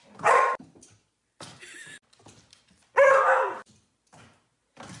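A dog barking loudly twice: a short bark about half a second in, then a longer, drawn-out one about three seconds in that falls in pitch.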